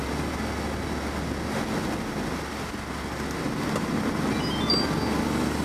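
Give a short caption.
Car engine and tyre noise heard from inside the cabin as the car laps a race track.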